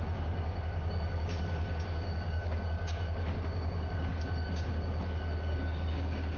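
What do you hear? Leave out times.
Freight locomotive horn, an RJ Corman SD40T-2 'snoot nose' tunnel motor, blowing for a grade crossing.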